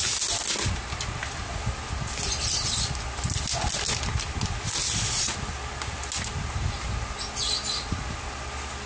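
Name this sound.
plastic film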